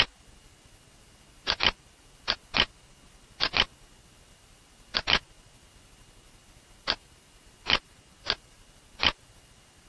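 Computer mouse button clicking: single clicks and quick double clicks, irregularly spaced about a second apart, with silence between.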